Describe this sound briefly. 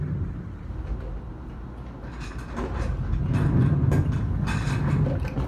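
Rustling, shuffling and light knocks of a person moving about and handling things at close range, with a sharp thump.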